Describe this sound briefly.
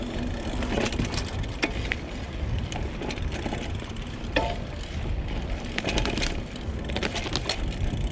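Mountain bike riding over a dirt singletrack: a steady rumble of tyres on the trail, with frequent sharp clicks and knocks as the bike rattles over bumps.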